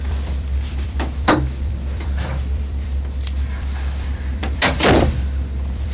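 Keys jangling and a door being handled: a series of clicks and knocks, the loudest rattling cluster about five seconds in, over a steady low hum.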